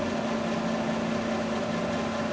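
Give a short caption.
Cincinnati 750-20 VerciPower CNC mill running under its 50 hp AC variable-speed spindle drive, with both spindles turning: a steady machine whine made of several tones.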